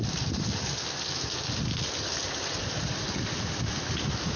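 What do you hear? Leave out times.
Heavy rain pouring onto concrete rooftops, a dense, steady hiss.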